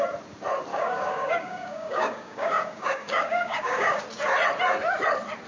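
A dog barking and yipping over and over in short, high calls, several a second.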